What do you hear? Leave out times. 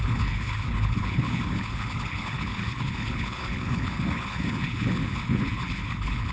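Race car at speed: engine running hard under a loud, steady low rumble of road and wind noise on the camera microphone.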